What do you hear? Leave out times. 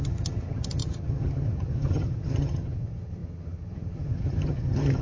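Steady low rumble of a moving vehicle heard from inside the cabin, engine and road noise together.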